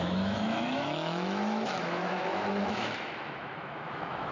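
BMW M8 Competition's twin-turbo V8 accelerating hard, its note rising, then two quick upshifts about a second apart, each with a short crack. The engine sound then drops away as the car pulls off down the street.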